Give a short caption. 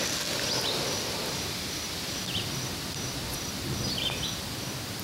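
Outdoor summer ambience: a steady high-pitched insect buzz over a soft hiss.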